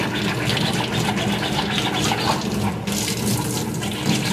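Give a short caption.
Kitchen tap running into a stainless steel sink. A hard plastic 3D-printed box is being scrubbed with a scrubber under the stream, and the rubbing comes and goes with the strokes.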